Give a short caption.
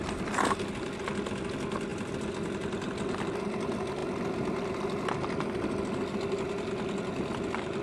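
Small pull-start outboard motor idling with a steady hum. A few clicks and knocks of fishing tackle being handled close by.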